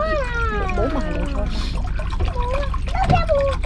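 Water being poured from a plastic bottle into a stainless steel pot, a trickling splash that builds in the second half, with voices talking over it.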